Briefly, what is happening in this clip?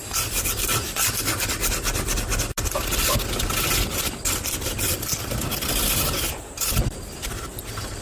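Hand sanding the edge of a zelkova wood knife handle with a strip of abrasive paper: quick back-and-forth rubbing strokes.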